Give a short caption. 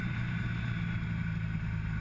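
Motorcycle engine running hard at track speed, its note held steady for most of the time.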